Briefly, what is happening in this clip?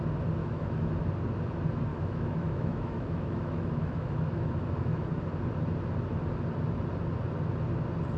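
Desk circulator fan running steadily with a low hum, used to blow solder fumes away from the workbench. A few short runs of light clicking from small tools and parts being handled come and go over it.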